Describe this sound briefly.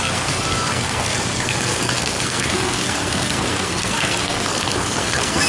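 Steady background hiss with faint scattered ticks.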